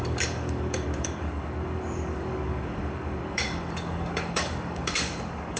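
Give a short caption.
Glass teapot pieces clinking as they are handled.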